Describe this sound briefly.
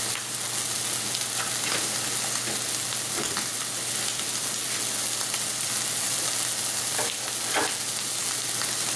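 Raw ground pork sausage sizzling steadily in a hot skillet, a continuous frying hiss with a few small pops.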